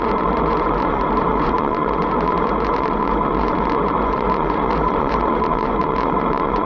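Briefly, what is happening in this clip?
Motorcycle engines idling steadily in a queue of sport bikes, loud and unchanging.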